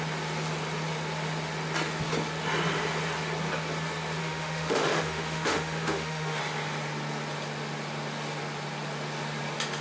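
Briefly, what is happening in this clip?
Steady low hum of running aquarium equipment.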